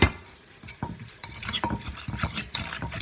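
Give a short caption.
Wooden pestle pounding in a clay mortar, crushing shallots for som tam.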